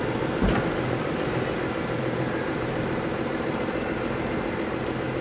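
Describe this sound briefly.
Tractor engine running steadily to work the hydraulics of a tipping trailer as it tips a load of chopped maize.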